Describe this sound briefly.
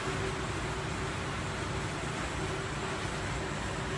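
Commercial refrigerator's condensing unit (compressor and condenser fan) running steadily with a loud, even hum while refrigerant is charged through the gauge manifold.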